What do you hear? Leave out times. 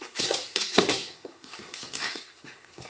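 Two dogs, a large short-haired dog and a small long-haired dog, play-wrestling, panting and huffing in irregular breathy bursts.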